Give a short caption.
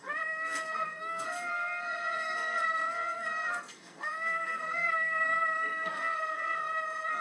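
Young children screaming on purpose, in long high-pitched screams held at a steady pitch.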